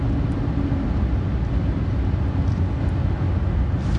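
Steady low rumble of a 2009 GMC Sierra's 5.3-litre V8 running, heard from inside the cab.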